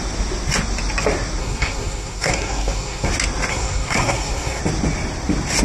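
A broad flat hoof-paring blade, pressed by hand, cutting down through a donkey's hard, overgrown hoof horn on a hoof stand. It gives about five sharp cracks a second or so apart, the loudest two in the middle, with lighter ticks of paring between them.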